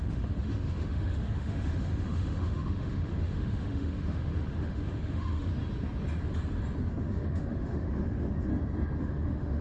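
Freight cars of a manifest train rolling past at close range: a loud, steady rumble of steel wheels on the rails.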